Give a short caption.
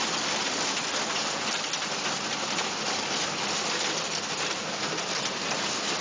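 Mototaxi (three-wheeled motorcycle taxi) driving along a road: its small engine running under a steady, loud rush of wind and road noise.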